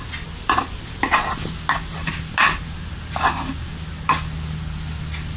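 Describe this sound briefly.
Metal spoon scraping and clacking against the inside of a mortar while stirring pounded manioc leaves, about eight short irregular strokes.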